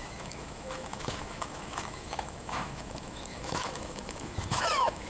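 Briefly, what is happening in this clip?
Alexandrine parakeet chicks being syringe-fed, making faint scattered squeaks and chirps with soft feeding clicks.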